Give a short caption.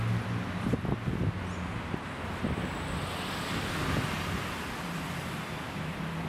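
City street traffic: cars passing on a busy avenue, a steady hum of engines and tyres that swells and fades as vehicles go by.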